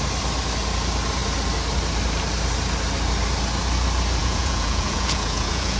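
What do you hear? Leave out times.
Steady road and tyre noise with a deep rumble from a Mahindra XUV700 on the move, heard from inside the cabin.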